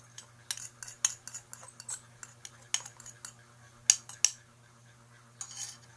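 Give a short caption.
A metal spoon clinking and scraping against a ceramic bowl and a plastic funnel as a liquid mixture is poured and scraped out into a plastic bottle.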